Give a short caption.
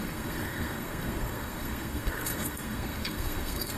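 Metal spoon clinking against a bowl of pozole while eating.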